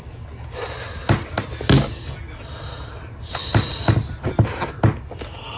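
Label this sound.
plastic door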